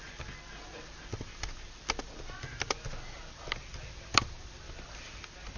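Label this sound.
computer clicks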